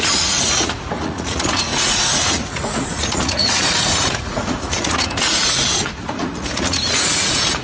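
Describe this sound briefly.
Horizontal premade-pouch filling and sealing machine running. Its pneumatic cylinders give short, regular hisses of air over a steady mechanical clatter, repeating in a fast, even cycle.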